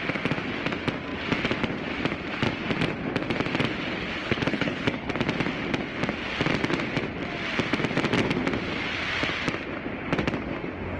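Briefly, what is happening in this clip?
Low-altitude fireworks going off without a break, a dense run of crackling and sharp reports between tall city buildings.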